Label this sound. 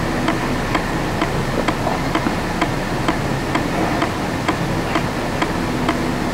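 ticking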